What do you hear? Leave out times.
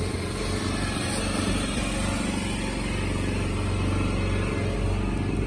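Small gas engine of a Salsco round-bale wrapper running steadily.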